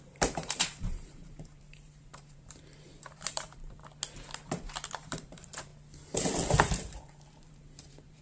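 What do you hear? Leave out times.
Scattered plastic clicks and taps as a Dell Latitude E7240 laptop is turned open and handled, its palm rest being worked loose from the metal chassis.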